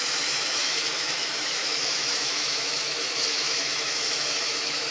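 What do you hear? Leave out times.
Sikorsky UH-60 Black Hawk helicopter's twin GE T700 turboshaft engines running on the ground: a steady, high rushing turbine noise.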